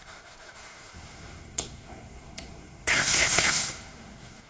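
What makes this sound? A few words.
air blow gun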